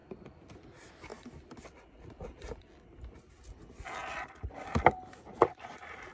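A metal tool scraping and clicking against plastic dash trim as push-pin fasteners are pried out, with several sharp clicks in the second half.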